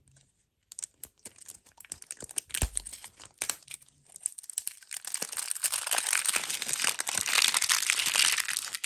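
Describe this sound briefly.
Crinkling and tearing of printed plastic lollipop wrappers being peeled off by hand, in several stretches with short pauses between.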